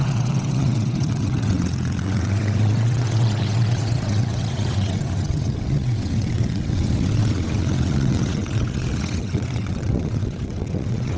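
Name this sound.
aircraft engine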